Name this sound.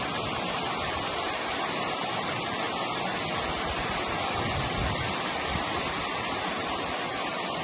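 ocean waves, waterfall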